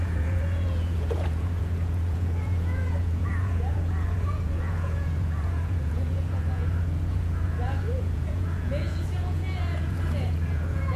Schifffe am Genfersee vor der Winterpause
Lausanne, Switzerland, 2 October, 18:40